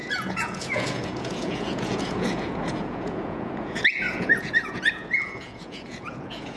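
Pug whining and yelping in short, high-pitched cries, begging for food: one bout at the start and another about three and a half seconds in.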